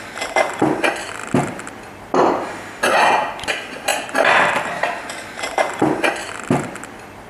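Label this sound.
ceramics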